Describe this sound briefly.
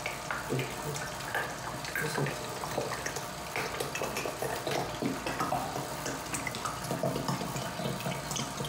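Vegetable oil being poured from a large plastic bottle through a plastic funnel into a plastic drinks bottle: a faint, irregular trickling with small drips and ticks.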